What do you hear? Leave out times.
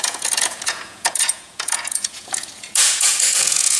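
Small screwdriver working the screws of an Epson XP-2100 inkjet printer's sheet-metal main board shield: irregular clicks, taps and scrapes of metal on metal and plastic as screws are turned out and parts handled.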